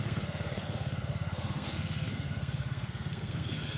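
A small engine running steadily, with a fast, even pulse, and a faint high hiss above it.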